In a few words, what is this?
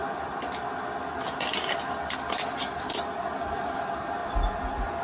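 foil wrapper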